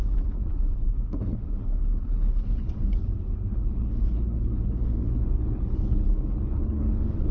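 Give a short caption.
Car engine and tyre rumble heard from inside the cabin while driving up a winding hill road, a steady low drone with faint scattered ticks.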